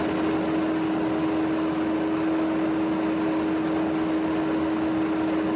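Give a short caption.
2019 Kubota SVL75-2 compact track loader's four-cylinder diesel running steadily at high throttle while the machine drives and works its loader arms.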